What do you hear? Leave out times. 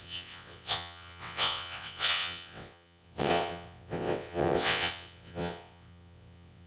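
Hands squeezing, folding and stretching glossy slime mixed with foam beads: sticky crackling and popping in irregular clusters, with brief quieter pauses between handfuls.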